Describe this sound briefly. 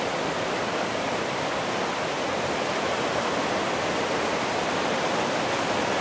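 Mountain stream rushing over rocks and through rapids.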